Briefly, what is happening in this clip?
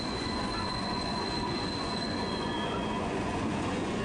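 A freight train's cars rolling past over a steady rumble of steel wheels on rail.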